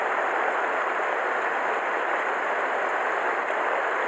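Mountain stream rushing over rocks in white-water rapids close to the microphone: a steady, even rush of water.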